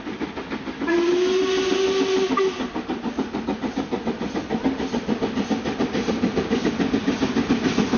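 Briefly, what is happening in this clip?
LMS Princess Coronation class 4-6-2 steam locomotive 46233 Duchess of Sutherland passing at speed.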